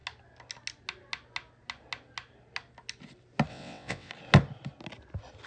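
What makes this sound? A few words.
clicks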